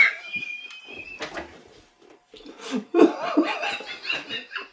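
A man laughing helplessly in breathy, stifled bursts, with a short lull about halfway through.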